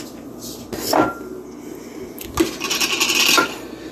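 Kitchenware being handled on a counter: one sharp clink about a second in, then about a second of rasping rubbing near the end, as a glass canning jar is picked up and opened and a ceramic bowl and spoon are set out.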